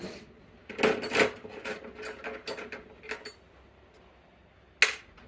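Small metal tools clinking and clattering as they are handled, with a loud cluster of knocks about a second in, scattered clicks after it, and one sharp click near the end.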